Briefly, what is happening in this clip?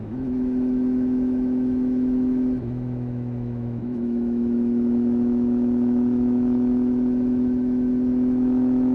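Triumph Tiger 800 XRx's inline three-cylinder engine running through a LEXTEK RP1 slip-on exhaust with its baffle removed, cruising at highway speed. The exhaust note is steady and slightly loud; its pitch creeps up slowly, drops back sharply several times, and there are a few quieter stretches.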